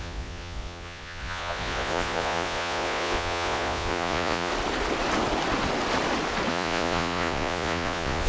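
Mountain bike ploughing through a shallow stream crossing: a steady rush of water churned and sprayed by the wheels that starts about one and a half seconds in. Near the end come a couple of heavy thumps, then the rush stops as the bike climbs out onto the bank.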